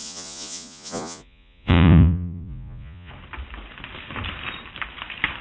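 A single 9mm pistol shot about two seconds in, fired at close range into a twine-wrapped concrete armour panel, with a tail that dies away over about a second. It is the second round into the panel, which the panel stops.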